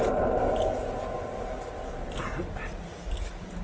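An amplified call through an outdoor loudspeaker echoes and dies away over the first second. Then comes low outdoor background noise from a large, silent standing crowd, with a few faint short sounds.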